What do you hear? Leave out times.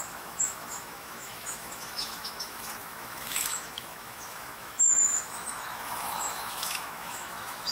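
Small woodland birds chirping and calling in short, high notes scattered throughout, over a steady faint hiss.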